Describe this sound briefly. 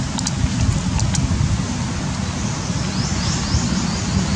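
Outdoor ambience.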